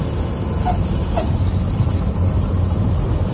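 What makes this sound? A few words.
airplane engine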